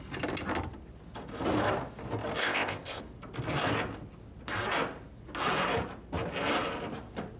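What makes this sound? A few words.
drain hose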